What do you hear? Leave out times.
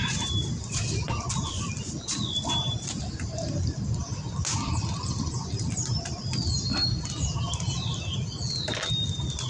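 Small birds chirping: repeated short, high calls that fall in pitch.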